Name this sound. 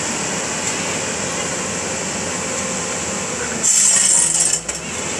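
excavator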